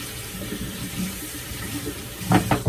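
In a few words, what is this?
water tap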